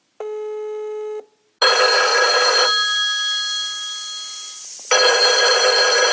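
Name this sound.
telephone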